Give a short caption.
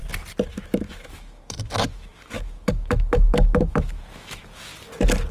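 Cordless angle grinder cutting through a brick, its motor pitch dipping under load and recovering several times.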